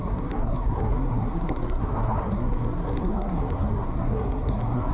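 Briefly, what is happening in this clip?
Steady engine and tyre noise of an ambulance driving at speed, heard from inside the cab.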